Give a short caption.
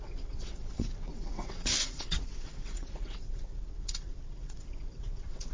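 Close-up mukbang eating sounds.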